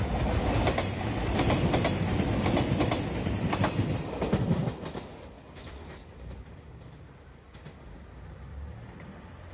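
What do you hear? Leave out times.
JR Shikoku 2700 series three-car diesel limited express train passing close by.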